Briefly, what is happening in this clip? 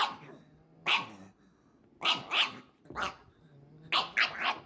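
Pug barking in play, about ten short barks in clusters of two or three, with a low growl between some of them. The barks come from a pug crouched in a play bow, inviting another dog to play.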